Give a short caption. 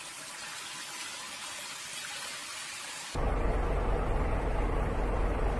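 Steady hiss of heavy rain and water on a wet street.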